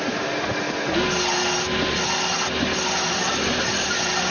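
Table saw running and ripping a board into strips: the steady hum of the spinning blade, with the louder noise of the blade cutting through the wood from about a second in.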